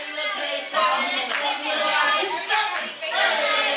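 A few sharp, irregular hand claps among a group of voices at a party.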